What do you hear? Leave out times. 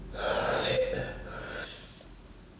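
A man breathing hard through his mouth from the burn of very spicy noodles.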